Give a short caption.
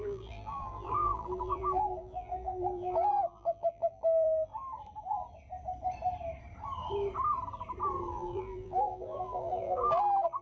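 Bangkok-type zebra doves (perkutut) cooing: repeated phrases of quick trilled coos, each ending in a held note, with a lower held note sounding alongside in some phrases. Faint higher chirps can be heard behind them.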